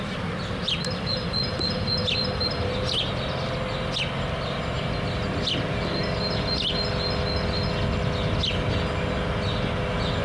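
A songbird gives short falling chirps about once a second, with some quick repeated high notes between them. Underneath runs a steady low hum from a standing DB class 151 electric locomotive, which grows a little about three and a half seconds in.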